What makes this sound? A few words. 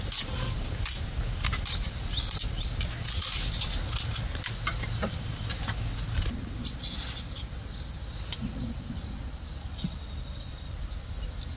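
clicks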